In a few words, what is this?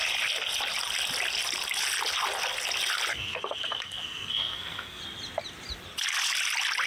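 pouring water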